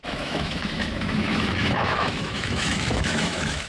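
Plastic wrapping crinkling and rustling inside a cardboard box as a hand rummages through it, starting a moment in and stopping shortly before the end.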